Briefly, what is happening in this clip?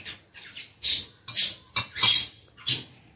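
Lemon juice poured from a small steel bowl into a glass jar of water: a string of short, irregular splashing and scraping sounds.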